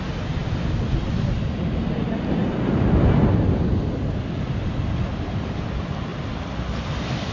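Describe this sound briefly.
Caribbean surf breaking against a rocky shore, with strong wind buffeting the microphone.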